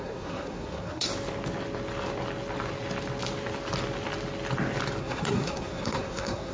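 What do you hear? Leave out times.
Steel ladle stirring thick fermented idli batter in a stainless steel pot, with irregular clinks and knocks where the ladle strikes the pot.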